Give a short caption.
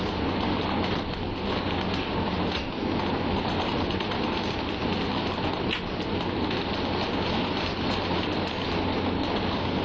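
Steady, rain-like rushing of water spray and churning sea along a pole-and-line tuna fishing boat, over a steady low hum from the boat's engine.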